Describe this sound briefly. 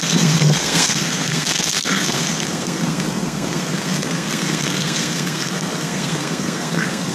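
Steak and a pan of buttered mushrooms and onions sizzling on a grill grate over a wood campfire, with the fire crackling. There is a steady hiss.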